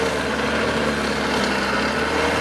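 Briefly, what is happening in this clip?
Backpack brush cutter's small petrol engine running at working speed, its homemade blade (cut and welded from an old worn brush cutter blade) slashing through low weeds and grass. The engine pitch wavers a little as it meets the growth.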